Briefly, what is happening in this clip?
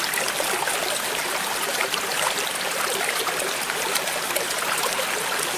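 Near quiet with a few faint high chirps.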